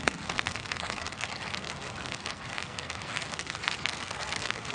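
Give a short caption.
Rain falling steadily, heard as a faint, even hiss dotted with many small drop ticks.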